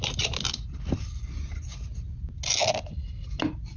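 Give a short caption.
Hands handling a small wooden box and its hinged lid on a workbench.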